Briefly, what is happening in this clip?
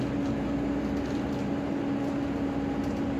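Volvo B7TL double-decker bus running, heard inside the upper deck: the engine cooling fan's hoover-like whine drifts up and down in pitch with engine speed.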